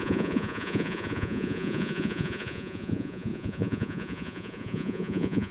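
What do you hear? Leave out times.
Single-cylinder diesel engines of two-wheel walking tractors running under load while pulling rice-laden trailers through mud. The engine sound swells and eases several times.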